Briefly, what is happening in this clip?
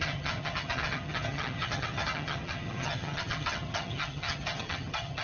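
Steel spatulas rapidly chopping and stirring katakat (goat brain and offal) on a large flat iron tawa: a fast, continuous clatter of metal-on-metal strikes over a low steady hum.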